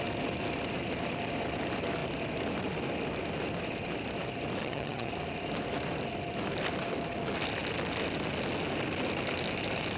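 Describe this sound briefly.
A vehicle engine running steadily while on the move, with road and wind noise.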